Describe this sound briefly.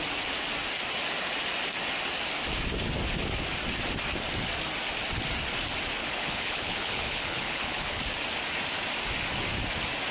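Heavy rain pouring down and streaming off the roof edge in a steady loud hiss.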